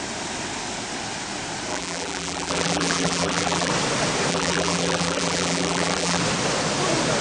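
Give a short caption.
Fast-flowing hot-spring creek rushing over a small waterfall into a pool: a steady, even rush of water.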